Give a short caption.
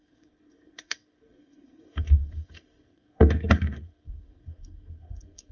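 Drill gearbox parts being handled and fitted together by hand: scattered small clicks.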